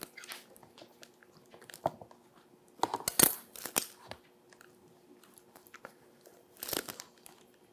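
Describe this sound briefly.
Stiff calf vellum crackling and rustling as it is handled and rubbed down over the edges of a book's boards, in short bursts.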